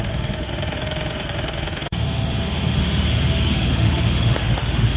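Sailboat's inboard engine idling with a steady low rumble. It drops out for an instant about two seconds in and comes back louder.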